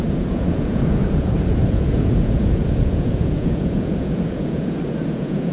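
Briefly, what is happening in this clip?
Low rumbling noise from wind buffeting the camera's microphone, swelling and easing slowly.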